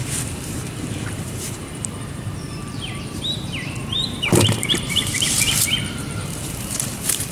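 Birds chirping, with a quick run of short repeated calls, over steady outdoor background noise. About halfway through comes one loud sharp thump, which fits the catfish being dropped into a plastic basin of water.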